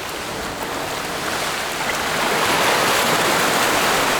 Soundscapes > Nature
Beach Cave XY ST
Tascam dr-100mkiii Rhode XY stereo mic
ocean, sea, beach